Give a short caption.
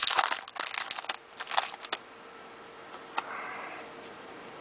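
Foil wrapper of a 2013-14 Panini NBA Hoops trading-card pack being torn open and crinkled by hand.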